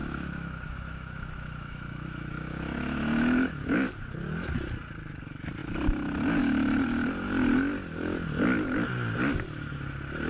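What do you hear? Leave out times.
KTM enduro motorcycle's engine being ridden hard, its pitch rising and falling over and over with the throttle, with scattered knocks and clatter from the bike going over rough ground.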